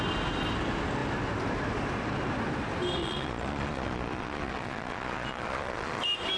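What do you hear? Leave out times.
Dense city road traffic: the engines and tyres of cars, buses, auto-rickshaws and motorcycles passing close by.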